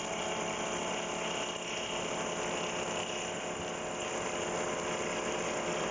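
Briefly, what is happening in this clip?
2008 FPT Ronin CNC milling machine thread-milling the throttle end of a steel locomotive dry pipe: the spindle and cutter run steadily, with coolant spraying on the work, making a hiss under several steady tones.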